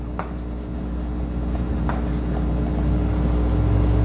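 A low, steady mechanical hum that grows gradually louder, with a couple of light clicks.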